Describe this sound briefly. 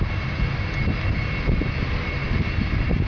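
Avro Vulcan's four Rolls-Royce Olympus turbojets whining at low power, with irregular low buffeting on the microphone.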